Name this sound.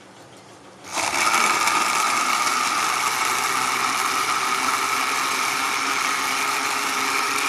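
blender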